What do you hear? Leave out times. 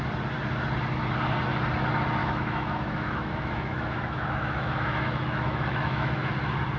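Union Pacific diesel locomotive pulling a loaded autorack train, its engine a steady low drone with the rumble of the train behind it. The sound fades gradually as the train moves away.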